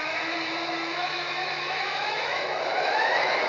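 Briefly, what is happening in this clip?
Tsunami 2 sound decoder in an Athearn Genesis GP39-2 model locomotive playing its diesel engine start-up through the model's small speaker.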